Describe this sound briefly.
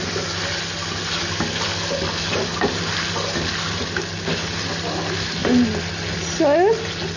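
Liver frying and sizzling in a metal pot while a spatula stirs and scrapes it, knocking against the pot.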